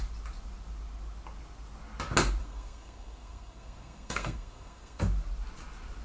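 Four short, soft taps spread a second or two apart, against quiet room tone: trading cards in plastic holders being handled and set down on a table.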